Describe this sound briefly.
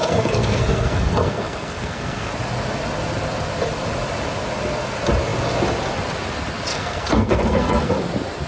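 Heavy earthmoving machinery running steadily, with scattered sharp knocks.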